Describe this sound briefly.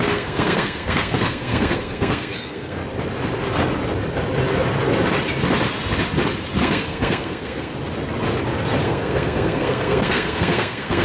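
Freight train of tank cars rolling past at a railroad crossing.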